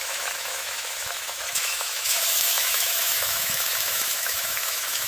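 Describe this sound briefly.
Floured chicken pieces frying in a hot aluminium pan, a dense sizzle that starts suddenly as the first pieces go in. A metal spoon turning the pieces gives a few sharp clicks against the pan.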